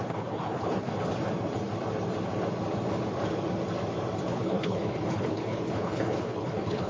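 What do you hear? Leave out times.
Inside the cab of a moving diesel locomotive: the engine runs steadily.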